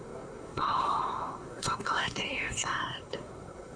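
Soft whispering in two short stretches, with a few small sharp clicks in between.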